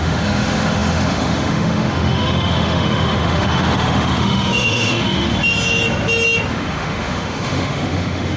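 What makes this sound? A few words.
tractor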